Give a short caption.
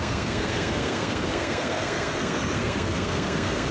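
Fast-flowing river rushing over rocks and rapids: a steady, even rushing noise.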